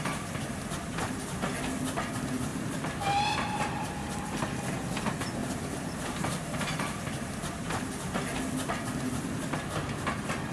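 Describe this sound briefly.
Train of red coaches running past at speed, its wheels clicking steadily over the rail joints.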